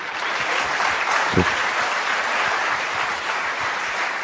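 Audience applauding: dense, steady clapping from a large crowd at the end of a talk.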